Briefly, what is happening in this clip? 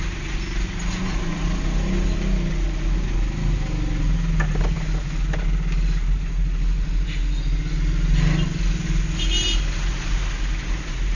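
Engine of a large vehicle running steadily, heard from inside its cab while it creeps through traffic.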